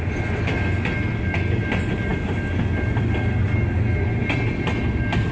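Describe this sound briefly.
Covered hopper grain cars of a long freight train rolling past close by.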